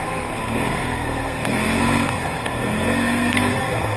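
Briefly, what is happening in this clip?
ATV engine running under a rider's throttle, its pitch rising and falling a few times.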